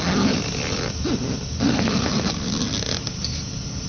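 Zipper on a DeWalt nylon tool bag being pulled open along the top, in two long rasping strokes, the second starting a little under two seconds in.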